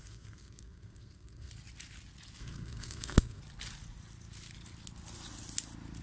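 Dry leaves and twigs crinkling and rustling as hands pile and shift them on a smouldering leaf fire, with scattered small crackles. One sharp snap about three seconds in is the loudest sound, and two smaller ones come near the end.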